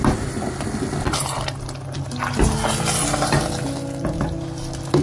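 Spoon stirring a thick spinach stew in a metal pot, scraping through it, with a few sharp knocks of the spoon against the pot, two of them close together near the start.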